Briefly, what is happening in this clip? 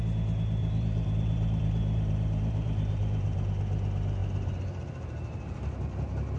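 John Deere 404 six-cylinder diesel of an excavator working hard with a steady tone as the machine climbs onto a steel lowboy trailer.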